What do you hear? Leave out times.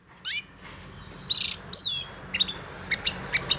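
Long-tailed shrike (cendet) calling: rapid runs of short, sharp chattering notes, broken by a few brief pauses.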